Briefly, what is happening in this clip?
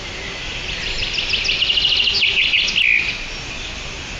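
A small songbird singing in the forest.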